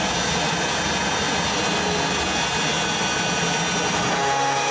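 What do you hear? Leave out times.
Bosch router motor on a CNC machine running at high speed: a steady whine with hiss.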